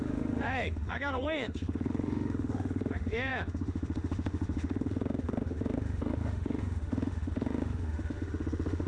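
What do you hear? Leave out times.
Can-Am ATV engine running steadily as the quad is ridden along dirt trails, with short bursts of voices calling out over it several times.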